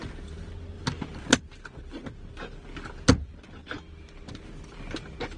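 Scattered clicks, rustles and knocks of things being handled inside a car cabin, with two sharper knocks about one and a half and three and a half seconds in, over a low steady hum.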